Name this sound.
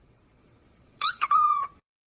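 parrot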